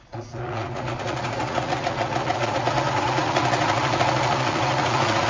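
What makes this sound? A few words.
serger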